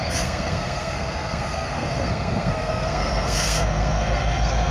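Ex-Conrail SD60M diesel locomotive running as it moves the track geometry train slowly through the yard, with a thin, steady, high wheel squeal over the engine's rumble. The rumble grows louder about three and a half seconds in, and two short hisses come at about the start and near the end.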